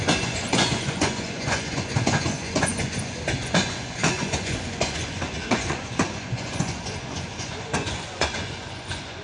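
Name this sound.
train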